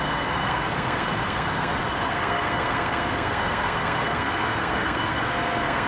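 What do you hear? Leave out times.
Steady rumble of road traffic and an approaching electric train at a closed level crossing.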